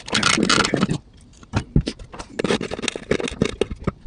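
Intermittent scraping and metal clicks as pliers work grade nails out of the fresh concrete in a foundation wall form, with a sharp click about two seconds in.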